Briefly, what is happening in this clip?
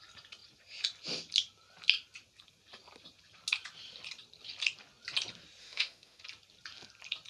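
Close-up wet chewing of soft, syrup-soaked rosogolla and rice.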